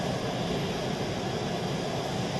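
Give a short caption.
F-16 Fighting Falcon jet engines running at taxi power as the fighters roll past, a loud steady rushing noise with a faint high whine.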